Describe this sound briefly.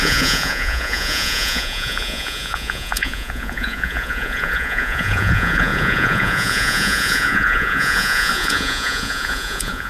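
Scuba diver breathing through a regulator underwater.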